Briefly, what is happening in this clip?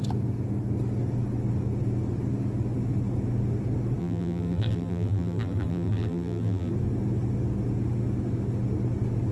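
Steady low mechanical hum, with a few faint clicks and taps from a compression tester being handled and moved to the next spark-plug hole.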